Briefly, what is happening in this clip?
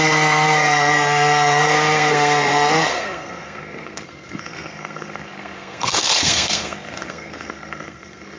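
Chainsaw revving briefly, idling.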